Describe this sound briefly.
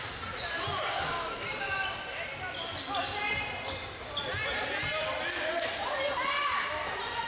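A basketball bouncing and players running on a hardwood gym floor during a game, with indistinct voices echoing in a large gymnasium.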